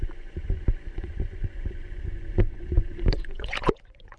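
Water sloshing and knocking against a camera held just under the lake surface: a run of muffled thumps and gurgles, then about four seconds in it suddenly drops to a quieter underwater hush.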